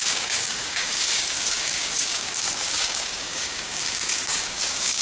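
Scissors cutting through bubble-wrap packaging, the plastic crinkling and rustling with many small sharp clicks.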